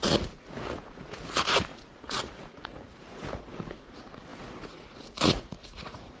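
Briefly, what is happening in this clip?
Leather motorcycle gloves and textile jacket sleeves rustling and scraping close up as the gloves are worked off, with several short, sharp rasps.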